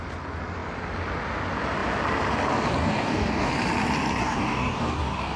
Sound effects > Vehicles
Car driving by. Recorded with a phone on a cold, cloudy day.